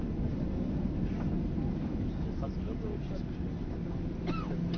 Poznan, Lawica Airport, runway - awaiting for takeoff
right after boarding a boeing 373. the pilot greets the passengers, gives details about the flight, explains safety instructions. excited conversations of those who fly for the first time and those who foresee the plane crashing. clinking safety belt buckles, gushing jet engines.
a lady coughing - she infected me with a bad clod eventually. interesting to have a recording of moment of being infected.
Bukowska, Poznań, Poland, 23 September 2012